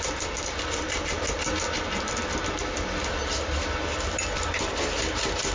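Kitchen knife finely chopping Malabar spinach leaves on a wooden cutting board: quick light taps, about six to eight a second, slowing for a moment about halfway before picking up again.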